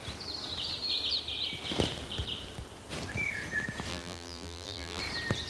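Woodland birds singing: many short high chirps, with a rapid run of chirps in the first two seconds and sparser calls after. A few footsteps on a forest track sound under the birdsong, the clearest about two seconds in.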